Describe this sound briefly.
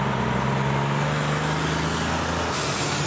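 Diesel semi-truck engines pulling shipping-container trailers away from a stop, loud and rumbling.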